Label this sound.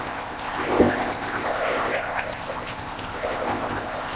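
stream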